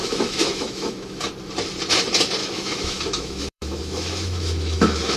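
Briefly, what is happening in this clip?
Irregular light knocks, taps and clatters.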